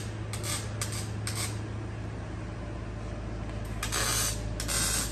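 A power tool working on a car's exhaust pipe: a steady buzz under a harsh hiss that surges several times. It starts suddenly just after the start and cuts off at the very end.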